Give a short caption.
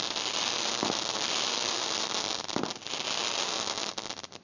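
Memory Fireworks 'You Betcha' crackling mine cake firing.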